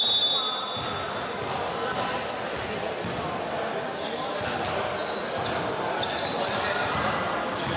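Many voices of players and onlookers talking at once in a large, echoing gymnasium, with a short high-pitched tone just under half a second in.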